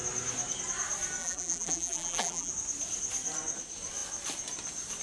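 Crickets trilling steadily in the background while hands knead stiff rice-flour dough in a steel bowl, with a few soft taps and squishes of the dough against the metal.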